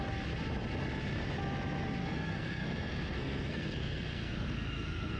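Honda CRF300L's single-cylinder four-stroke engine running steadily while the bike rides along a dirt forest trail, heard from on the bike as a heavy, even low rumble with a few faint whining tones above it.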